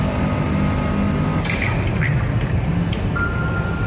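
La Spaziale Mini Vivaldi II espresso machine's pump running during a shot, then cutting off with a sharp click about one and a half seconds in as the shot is stopped. A few faint ticks and a thin steady tone follow.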